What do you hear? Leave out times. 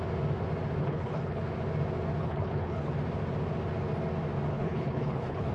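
Kenworth W900L semi truck driving on the highway, its diesel engine running steadily under road noise, heard from inside the cab.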